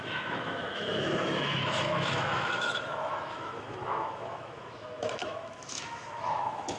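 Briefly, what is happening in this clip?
Busy city street traffic: engines running and passing, with a few sharp clicks and knocks.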